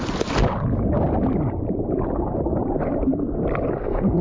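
Water splashing, then about half a second in the sound suddenly goes muffled as the camera's microphone goes under the river water: a low, gurgling churn heard from underwater.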